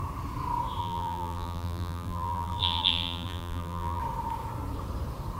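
Grey wagtail giving two short, sharp, high call notes in quick succession about two and a half seconds in, with a fainter high note near the start. Under the calls run a steady, slightly wavering whine and a low background rumble.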